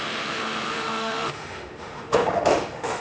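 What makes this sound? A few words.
power tool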